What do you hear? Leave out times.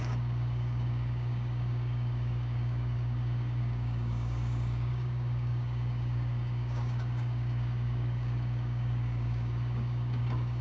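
Bucket truck engine running steadily at idle, a constant low hum.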